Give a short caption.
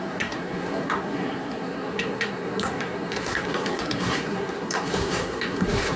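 Dried chili peppers frying in hot oil in a small saucepan: scattered crackles and pops over a faint sizzle.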